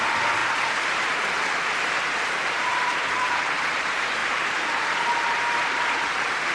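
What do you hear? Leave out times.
A large theatre audience applauding steadily, greeting the tenor soloist as he comes on stage.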